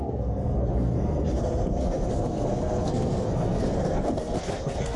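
Loud, steady low rumble of wind-like noise and handling on a body-worn camera's microphone as the player moves, with a few faint sharp clicks near the end.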